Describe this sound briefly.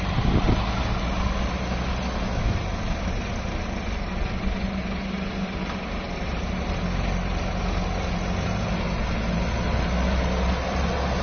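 Diesel engine of a Mahindra 595 tractor running under heavy load, hauling a trolley heaped with soil.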